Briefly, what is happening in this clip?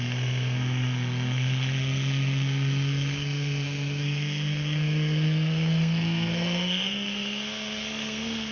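Dodge Ram pickup's Cummins turbo-diesel engine at full power pulling a weight-transfer sled.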